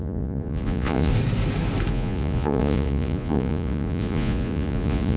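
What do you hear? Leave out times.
Egg and bread frying in a nonstick pan with a steady sizzle.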